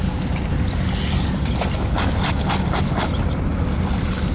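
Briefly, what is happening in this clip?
Steady wind noise on the microphone over soft splashes of water and mud as rice seedlings are pushed into a flooded paddy, with faint voices now and then.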